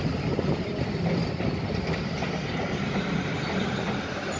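Locomotive running steadily at close range: a constant low rumble with no distinct knocks or changes.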